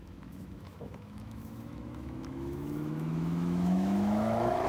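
McLaren supercar's twin-turbo V8 accelerating away, its note rising steadily in pitch and getting louder through the second half.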